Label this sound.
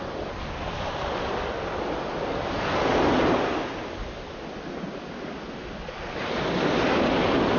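ocean waves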